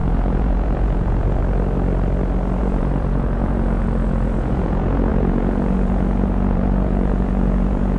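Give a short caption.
Small propeller aircraft's piston engine droning steadily in flight, heard on board over the rush of wind.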